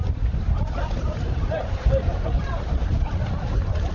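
Wind rumbling steadily on the microphone, under the chatter and calls of a crowd of people close by.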